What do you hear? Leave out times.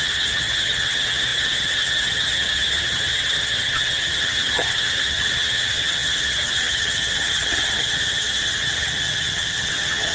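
Steady, high-pitched insect chorus, a continuous shrill drone in several pitch bands.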